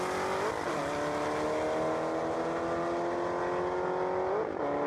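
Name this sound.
race car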